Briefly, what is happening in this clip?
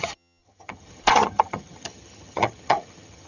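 Hand-handled plastic Littlest Pet Shop figures knocking, tapping and scraping on a plastic dollhouse floor.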